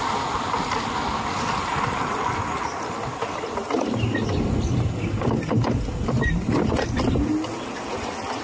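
Wind and road noise while riding an electric scooter, steady at first, with a cluster of sharp knocks and rattles between about three and a half and six and a half seconds in.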